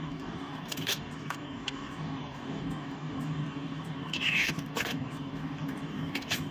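Banana flower florets being pulled from the bracts and handled by hand: a few scattered small crisp snaps and a brief rustle, over a steady low background hum.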